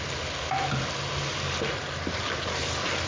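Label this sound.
frying food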